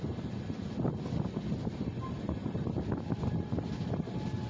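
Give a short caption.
Steady rumble of a passenger train running along the track, heard from beside the coach with wind buffeting the microphone, and occasional sharp clicks from the running gear.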